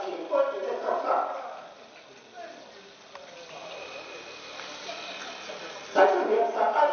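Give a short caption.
A voice reciting a prayer.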